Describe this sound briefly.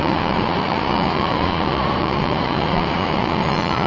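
Nagoya Municipal Subway 6050 series train running through a tunnel, heard from inside the car: a steady rumble of wheels on rail with motor hum, holding an even level.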